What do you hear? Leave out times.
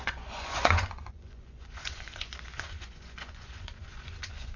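Toy packaging being opened and handled close to the microphone.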